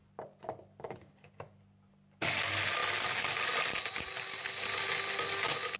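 Small electric blade spice grinder running for about three and a half seconds, grinding whole spices (cinnamon, cumin, black peppercorns, cardamom seeds) to powder, then cutting off suddenly. A few light clicks come before it starts.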